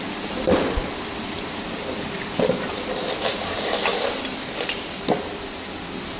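A few sharp clinks and knocks of tableware against a large aluminium rice pot and a steel bowl. The loudest clink comes about half a second in, with softer taps and some scooping or rustling noise later.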